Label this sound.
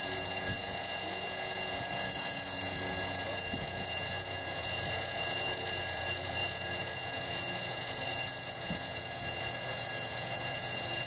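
crossing bell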